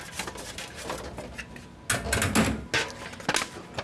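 Kitchenware being handled on a counter: scattered knocks and clatter, a louder rattle about two seconds in, and a sharp click shortly before the end.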